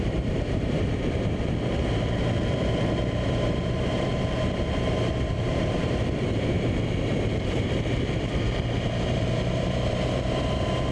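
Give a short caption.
Motorcycle engine running steadily at a cruise while climbing, its note shifting a little in pitch now and then, with wind rushing over a microphone mounted on the bike.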